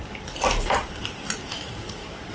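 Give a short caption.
Plastic spatula knocking and scraping against a small rectangular nonstick tamagoyaki pan while turning a rolled egg omelette.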